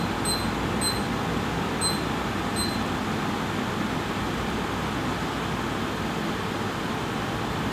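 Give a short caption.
Steady low room noise and hiss in a quiet room.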